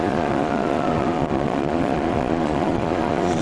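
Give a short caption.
JR West 223 series electric multiple unit standing at the platform with a steady hum from its onboard equipment.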